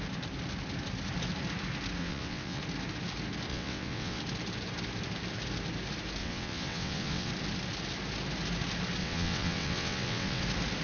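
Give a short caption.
Heavy rain beating on a car's windscreen and roof, heard from inside the moving car, with a low engine and road hum beneath.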